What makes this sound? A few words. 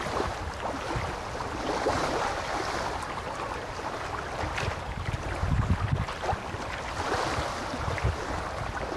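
sea waves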